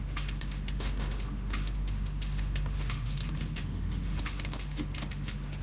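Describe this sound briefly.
Irregular light clicks and clinks of the iPhone and its back-glass holder fixture being handled, pressed down and clamped into place, over a steady low hum.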